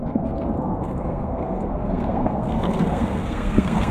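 Shallow water sloshing and trickling as a cast net is drawn back through it. About two and a half seconds in the sound turns brighter with splashing and dripping as the net nears the surface.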